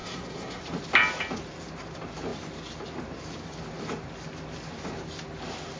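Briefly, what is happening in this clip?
Light metallic clicks and clinks as an outer tie rod end is spun by hand onto a steering rack's threaded inner tie rod against its jam nut.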